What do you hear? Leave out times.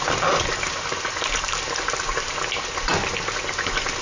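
Tempura-battered vegetables deep-frying in hot oil.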